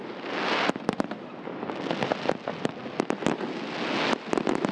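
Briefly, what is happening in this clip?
Aerial fireworks display.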